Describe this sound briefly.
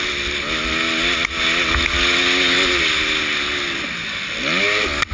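Motocross bike engine revving up and down over and over as the rider accelerates, shifts and backs off, with wind rushing over a helmet-mounted microphone. Occasional short knocks cut through.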